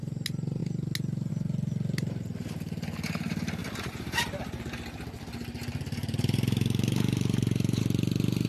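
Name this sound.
motorcycle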